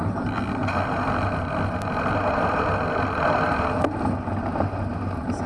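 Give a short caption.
Riding noise from a Specialized Crux Elite X1 cyclocross bike on a muddy race course: a steady rumble of wind and tyres.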